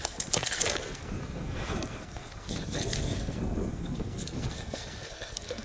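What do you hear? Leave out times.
Creek water splashing and sloshing around a hooked fish being drawn in at the surface.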